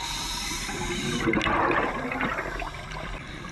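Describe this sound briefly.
Underwater scuba breathing.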